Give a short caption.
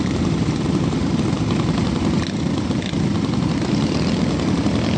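A pack of mini bikes and motorcycles running together, the small engines idling and revving around a stop.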